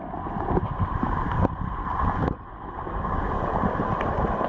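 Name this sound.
water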